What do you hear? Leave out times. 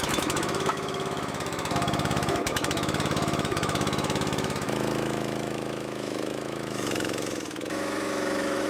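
Honda small gasoline engine on a seed tender starting with a few short choppy bursts.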